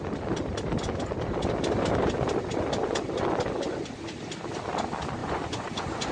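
Passenger express train running, heard from its open door: a steady rumble and wind rush, with a rapid run of sharp clicks, several a second.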